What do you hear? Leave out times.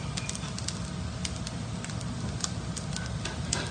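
Fried rice with peas and carrots sizzling in a frying pan over a gas burner: a steady low rush from the flame with scattered crackles from the frying rice.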